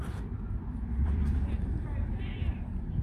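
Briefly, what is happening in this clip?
Outdoor background: a steady low rumble with faint voices and a few light knocks and clicks from handling the boundary strap and its ground stake.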